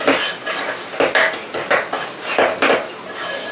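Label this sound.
spoon stirring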